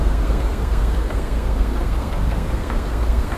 (binaural) autumn forest ambience in Morasko nature reserve. (sony d50 + luhd pm01bin)
Poznań, Poland, 11 November